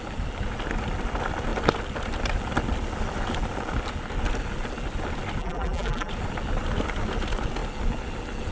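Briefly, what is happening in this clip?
Mountain bike riding downhill: wind rushing over the camera microphone and the tyres and bike rattling over the trail, with a few sharp knocks.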